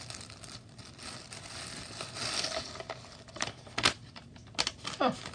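Plastic wrapping crinkling as it is handled, soft at first, then a few sharper crackles about three to five seconds in.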